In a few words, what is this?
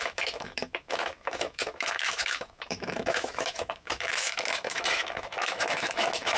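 plastic packaging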